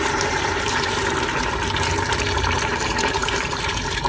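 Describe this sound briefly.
Boiled water poured in a steady stream from a steel vessel into a stainless steel stockpot, splashing onto chicken pieces and filling the pot.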